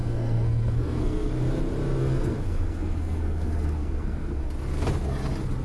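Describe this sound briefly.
A van's engine heard from inside the cab as it drives.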